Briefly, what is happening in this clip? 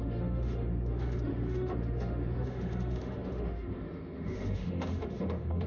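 Off-road 4x4's engine running steadily under load as it drives a rutted mud trail, with scattered knocks from the rough ground.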